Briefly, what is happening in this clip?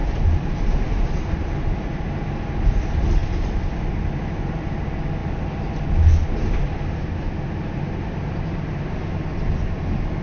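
Interior sound of a Mercedes-Benz O530 Citaro facelift city bus in service.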